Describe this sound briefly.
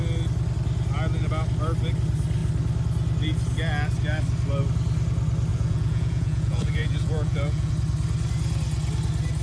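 2008 Harley-Davidson Electra Glide Classic's Twin Cam 96 V-twin idling steadily through Rinehart slip-on mufflers.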